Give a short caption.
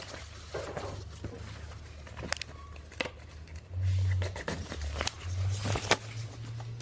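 Handling noise from assembling a patio umbrella: scattered clicks, knocks and rustles as the plastic hub and aluminium ribs are fitted.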